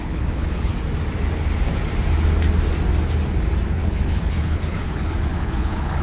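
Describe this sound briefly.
Steady low outdoor rumble with an even background hiss, broken by a few light clicks and rustles.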